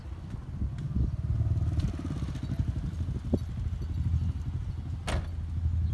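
Heavy diesel engine idling with a steady low rumble, with a brief sharp sound a little before the end.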